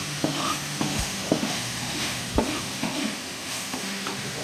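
Spatula stirring and scraping a chili spice paste sautéing in oil in a wok, with a steady sizzle. The spatula knocks sharply against the pan a few times, loudest about a second in and again a little past halfway.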